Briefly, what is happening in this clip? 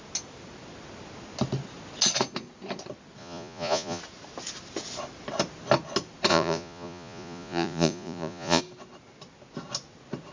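Metal turbocharger parts being handled and knocked together: the turbine housing, its variable-geometry vane ring and the centre section clicking, clinking and scraping as the housing is fitted on and lifted off again.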